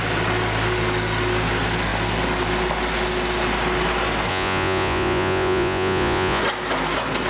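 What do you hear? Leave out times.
Engine of an SHK CL25W wheeled mini skid steer loader running steadily as the machine drives and pushes soil.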